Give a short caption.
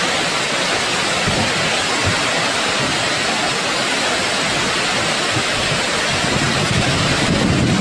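Large waterfall thundering into its plunge pool: a steady, dense rush of falling water and spray, with a few brief low surges.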